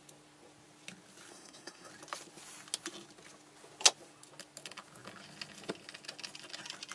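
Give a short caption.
Hand assembly of small metal parts: irregular clicks, taps and scraping as screws are driven and a metal plate is fitted onto a wooden rifle stock, with a faint steady hum underneath.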